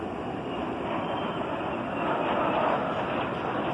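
A formation of jet aircraft flying overhead: a steady jet rumble that grows louder in the second half.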